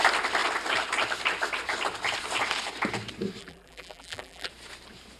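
Audience applauding, the clapping thinning out to a few scattered claps and fading over the last couple of seconds.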